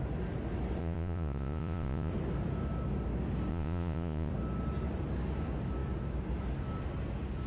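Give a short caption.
New York City subway train running through an underground station: a loud, steady rumble of wheels on rail.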